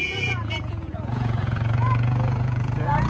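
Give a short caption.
A vehicle engine running close by.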